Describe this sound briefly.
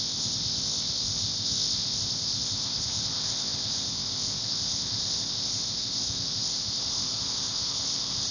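A steady chorus of insects trilling high and with a fine, even pulse, over a low steady hum.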